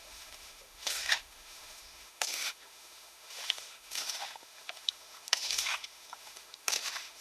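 Hands tossing raw shrimp with crisp cut long beans, red cabbage and greens in a pan, the vegetables rustling and crunching in short bursts about once a second.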